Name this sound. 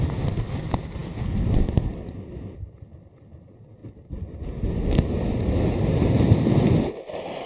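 plastic bag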